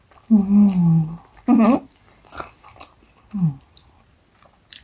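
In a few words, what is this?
eating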